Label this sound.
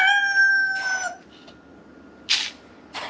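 rooster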